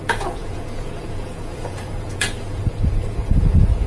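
Metal spoon stirring soup-soaked pieces of toasted bread in a ceramic bowl, with two sharp clinks of the spoon and low bumps near the end as the bowl is handled.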